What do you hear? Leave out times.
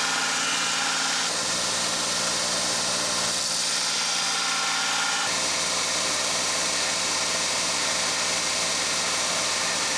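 2x42 belt grinder running steadily, its motor humming and belt hissing, as the tip of an O1 tool-steel blade is pressed against the belt and ground. The grinding sound comes and goes as the blade is lifted off to check the bevel and put back to the belt.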